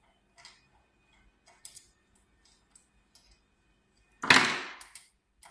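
Small metallic clicks and scrapes of an Allen key and screws being worked on the front panel of a wire-stripping machine, with one much louder metal clatter about two-thirds of the way through.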